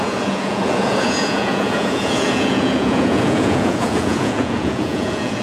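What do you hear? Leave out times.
Double-stack intermodal well cars rolling past at speed: a loud, steady rumble of steel wheels on rail, with clicks as the wheels cross rail joints.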